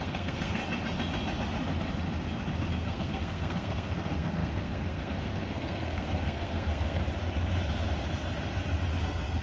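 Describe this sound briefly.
Freight cars of a mixed freight train rolling past: a loud, steady rumble of steel wheels on the rails.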